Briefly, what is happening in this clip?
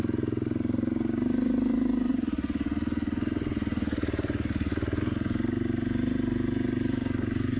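Dirt bike engine running steadily as the bike is ridden at a slow trail pace, its pitch wavering a little with the throttle.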